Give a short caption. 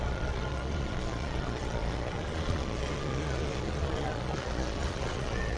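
Busy street ambience: a steady low rumble of city background with indistinct voices of passers-by and occasional short clicks.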